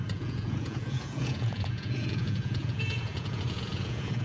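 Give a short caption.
Car engine and road noise heard from inside the cabin.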